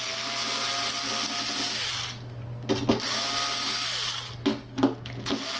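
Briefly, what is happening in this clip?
Electric screwdriver motor whining in three spells, a long run, a short one and another long run, as it backs Phillips screws out of the instrument's top frame. The pitch holds steady within each run.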